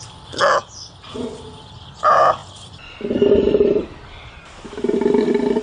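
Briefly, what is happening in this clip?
Takin calling.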